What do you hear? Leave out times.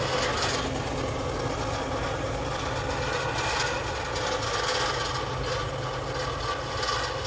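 Small farm-machine engines running steadily, with rough mechanical noise over a steady low hum.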